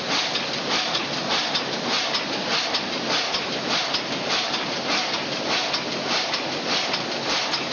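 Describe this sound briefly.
Brausse automatic flatbed die-cutting machine running: a loud, dense mechanical clatter with a quick, even beat as the cardboard sheets are fed and cut.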